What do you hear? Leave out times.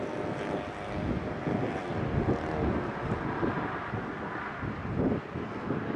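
Airplane engine noise.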